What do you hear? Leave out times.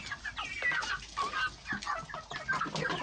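A flock of three-month-old kienyeji chickens clucking as they feed, with short high calls throughout, over a steady patter of clicks from beaks pecking at plastic feeder trays.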